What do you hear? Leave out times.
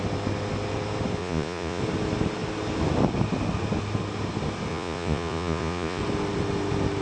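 Motorcycle engine running under way.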